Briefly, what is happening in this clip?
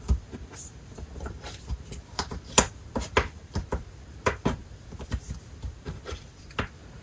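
Jigsaw puzzle pieces being handled and set down on a table.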